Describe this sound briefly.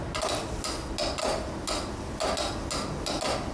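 Several pyramid-shaped mechanical metronomes ticking at different tempos at once, their clicks overlapping in an uneven, shifting pattern.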